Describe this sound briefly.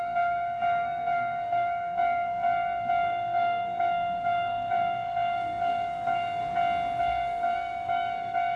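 A level-crossing warning bell rings in rapid, even dings while a Kintetsu train rolls through.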